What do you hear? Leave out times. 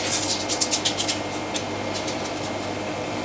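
Semolina being sprinkled from a spoon onto buttered baking paper.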